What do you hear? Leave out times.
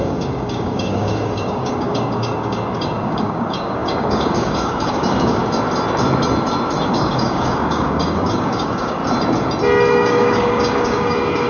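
Nathan K5LA air horn of an approaching NJ Transit PL42AC locomotive, still out of sight, sounding several blasts.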